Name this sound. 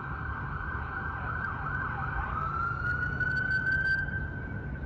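siren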